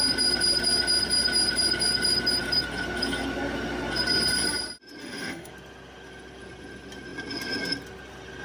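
Metal lathe cutting a steel drive-shaft tube, the turning tool giving a steady high-pitched squeal over the machine's hum. The sound cuts out abruptly a little past halfway, then resumes with a slightly higher whine.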